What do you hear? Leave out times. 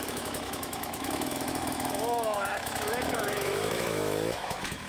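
Enduro dirt bike engine running and revving in throttle blips, its pitch rising and falling, as the bike is ridden slowly up onto and along a log.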